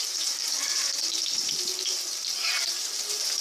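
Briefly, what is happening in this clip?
Rice-flour-coated pomfret shallow-frying in hot oil in a tawa: a steady sizzle with scattered crackles and pops.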